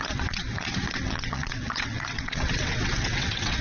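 Noise from an airliner parked on an airport apron, a steady loud rush of jet engine or auxiliary-power-unit noise, broken by many short sharp clicks and a few faint voices.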